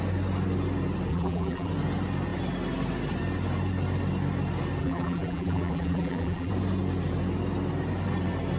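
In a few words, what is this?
lawn mower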